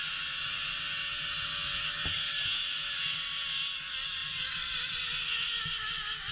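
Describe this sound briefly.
Zipline trolley pulleys running fast along a steel cable with a loud whirring hiss.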